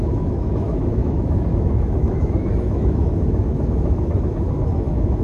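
Deep metro escalator running: a steady low rumble with a faint steady hum above it, in the long echoing escalator shaft.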